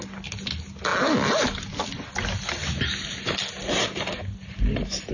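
Zipper on a small fabric cosmetic pouch being pulled, with soft rustling and clicking as the pouch and its contents are handled.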